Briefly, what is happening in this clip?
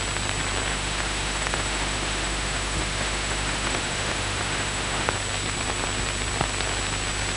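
Steady hiss of an old soundtrack with a low hum and a few faint clicks; no workshop sounds stand out.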